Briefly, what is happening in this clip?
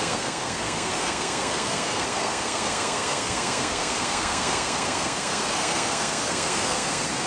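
Waterfall and cascading stream water: a loud, steady rush of falling water.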